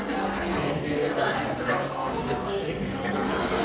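Restaurant chatter: many voices talking over one another in a dining room, with a laugh at the start.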